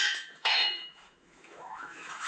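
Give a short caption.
Hammer blows struck through a wooden block onto a bracket on a steel frame.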